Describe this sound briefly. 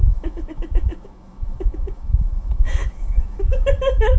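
A person giggling in two runs of quick, rhythmic laughs.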